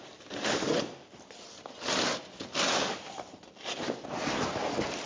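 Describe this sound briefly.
A series of irregular rustles and scrapes with a few light knocks: a cardboard motorcycle shipping box being handled and opened.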